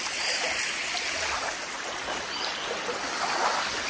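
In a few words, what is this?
sea waves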